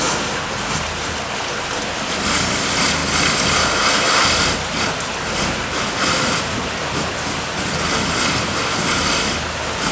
Ottange, France - Pulsed water
In an undeground iron mine, we found a pipe routing water with very high pressure. There was a hole in the pipe, because everything is rusted. Cyclically, high pressure causes geysers. This makes a quite anxiety ambience.